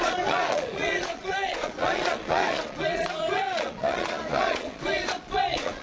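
Group of mikoshi bearers shouting a rhythmic call-and-response chant in unison while carrying a portable shrine, one loud shout about every second over a dense crowd.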